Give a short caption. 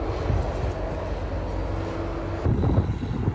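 New Holland tractor's diesel engine working steadily as it drives over a corn silage pile, packing it down; its note rises and dips a little with the load.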